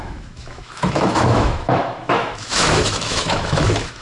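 Plastic rustling and crinkling, in several bursts, as a black garbage bag of toys and a bundle of balloons and plastic ribbon are handled and rummaged through, with a soft thud or two.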